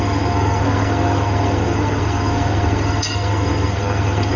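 Steady low background hum from a running appliance or fan, with one faint click about three seconds in.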